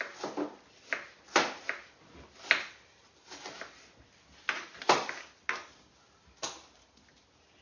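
Kitchen knife chopping an onion on a chopping board: a dozen or so irregular knocks of the blade against the board, falling quiet near the end.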